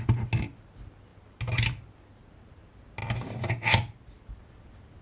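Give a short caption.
Pens and small tools clattering and scraping against the hard plastic walls of a 3D-printed desk organizer as they are dropped in one by one, in a series of short bursts.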